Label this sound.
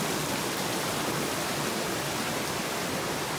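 water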